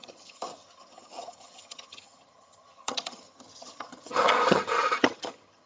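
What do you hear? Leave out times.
Handling noise.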